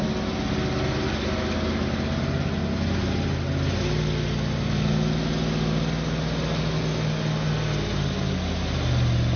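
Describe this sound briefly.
ZIL-135 8x8 truck's twin ZIL-375 V8 petrol engines running under load as it climbs over sand mounds and up a steep bank, the engine note rising and falling with the throttle.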